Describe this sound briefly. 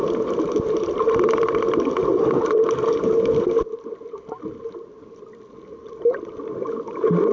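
Underwater water noise picked up by a snorkeler's action camera: a steady, muffled drone with irregular bubbling and small knocks.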